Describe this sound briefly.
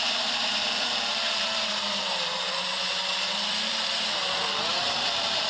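FPV quadcopter's electric motors and propellers whining, the pitch rising and falling with throttle and swooping sharply a few times, over a steady high rushing hiss.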